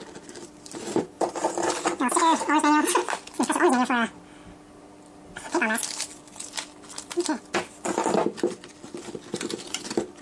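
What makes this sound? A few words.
cutters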